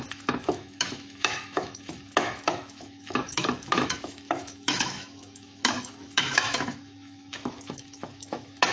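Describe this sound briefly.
A cooking utensil stirring fried rice in a metal pan.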